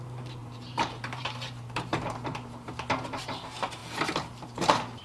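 Radiator fan assembly knocking and clicking against the radiator as it is worked down so its bottom tabs seat in their slots: scattered light clicks, with louder knocks about half a second in and near the end, over a steady low hum that stops near the end.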